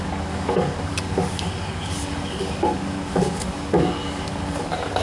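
Scattered light metallic clicks and knocks, irregularly spaced about once every half second to a second, from a hex tool working the 8 mm Allen bolt on a motorcycle crash bar mount, over a steady low hum.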